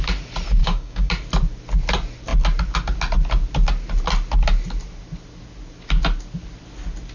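Computer keyboard keys being typed in a quick run of clicks while a password is entered at a sudo prompt. After a pause, one more key press comes about six seconds in.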